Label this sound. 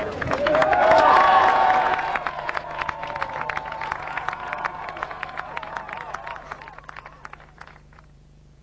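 applause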